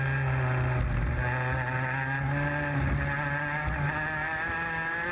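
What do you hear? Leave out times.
IAME X30 two-stroke kart engine at racing speed, heard close up from onboard the kart.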